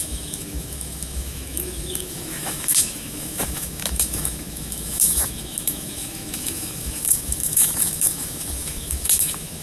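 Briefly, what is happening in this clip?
Irregular sharp clicks and snaps, scattered a few at a time.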